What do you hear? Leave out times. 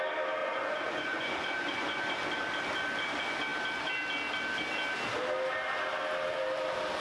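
Lionel O-gauge model trains running on three-rail track: a steady rumble of wheels and motors.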